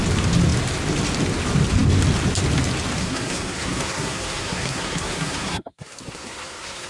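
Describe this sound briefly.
Rain falling steadily on the forest foliage.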